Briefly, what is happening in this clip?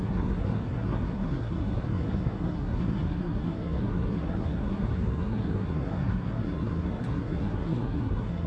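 Jet airliner engines and airflow heard from inside the passenger cabin during the approach to land: a steady loud rumble with a faint engine whine that slowly falls in pitch.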